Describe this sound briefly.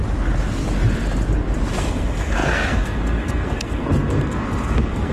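Wind rumbling on the microphone throughout.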